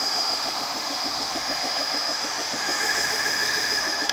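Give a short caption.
GX-E-CS2 portable electric high-pressure air compressor running with a steady high whine.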